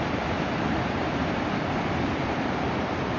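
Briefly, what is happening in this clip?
Waterfall and whitewater cascading over rocks: a loud, steady rushing.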